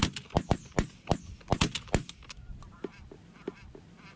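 A rapid volley of about ten shotgun shots from several hunters, packed into the first two seconds, then a few fainter shots. Geese honk in between and after.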